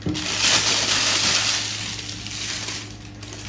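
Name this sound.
plastic bag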